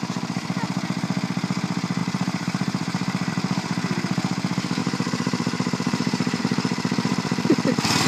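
Small go-kart engine running at idle with a fast, even putter, getting louder near the end.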